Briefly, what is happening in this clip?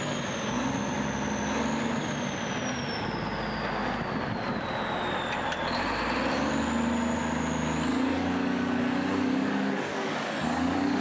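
The 1986 Champion 740 grader's six-cylinder Cummins diesel runs while its hydraulics work the snow wing. The engine note dips and recovers several times under the hydraulic load, over a high whine that sinks and climbs again with it.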